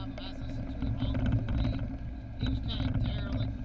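Steady low drone of a car's engine and tyres heard from inside the cabin while driving, with a voice talking in short spells over it.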